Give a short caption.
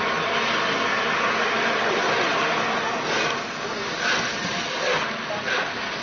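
The Flying Scotsman steam locomotive pulling away, with a steady hiss of escaping steam.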